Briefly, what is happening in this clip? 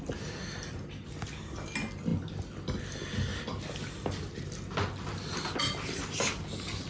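Plates and cutlery clinking and scraping at a shared meal of rice and curry.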